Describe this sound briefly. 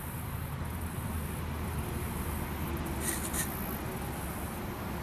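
Insects chirping in a steady, high, evenly pulsing chorus.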